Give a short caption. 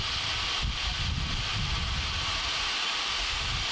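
GWR Saint 4-6-0 No. 2999 'Lady of Legend' standing in steam, giving off a steady hiss of escaping steam over an uneven low rumble.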